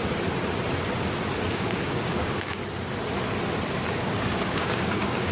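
Steady rushing of running water, with one sharp click about halfway through.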